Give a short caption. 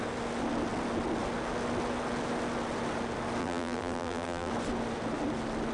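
Multiplex FunCub RC model plane in flight, heard from its onboard camera: the electric motor and propeller hum at a steady pitch under heavy wind rush over the microphone.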